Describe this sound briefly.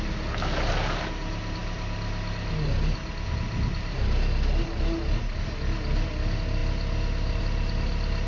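Diesel engine of a 2017 Gehl V400 skid steer running as the machine manoeuvres and raises its lift arms, its note changing several times as the load changes.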